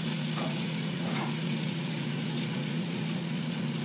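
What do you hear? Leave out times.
Pancake batter sizzling as it is poured into a hot, oiled stainless steel frying pan: a steady hiss over a low hum, easing slightly. It is a good sound, meaning the pan is hot enough.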